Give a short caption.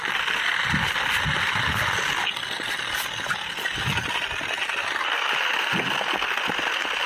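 Toy remote-control car driving: its small electric motor and gears whirring steadily, its plastic tyres rattling over rough, gritty concrete with scattered small ticks and knocks.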